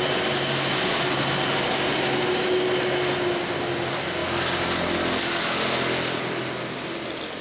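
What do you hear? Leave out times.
Traffic going by on a rain-wet road: tyres hissing as vehicles pass in three swells.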